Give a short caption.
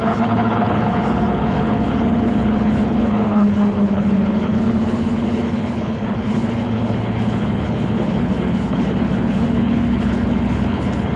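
Scania DC9 five-cylinder diesel engine of a Scania K230UB city bus, heard from inside the bus. It runs steadily.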